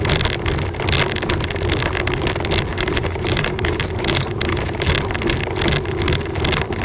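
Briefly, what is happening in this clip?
A motor vehicle's engine drones steadily, with a rumble underneath and constant buffeting and rattle on the microphone.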